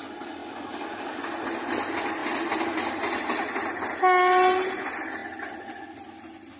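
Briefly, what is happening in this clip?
State Railway of Thailand GE GEK-class diesel-electric locomotive No. 4005 running past at low speed, its engine and wheels on the rails growing louder as it nears.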